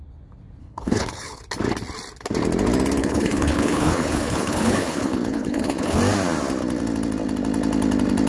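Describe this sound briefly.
Husqvarna 236 X-Torq two-stroke chainsaw being pull-started: short bursts as the cord is pulled.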